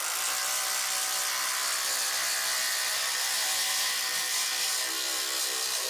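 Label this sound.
impact driver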